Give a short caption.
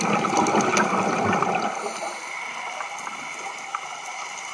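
Scuba diver breathing through a regulator underwater.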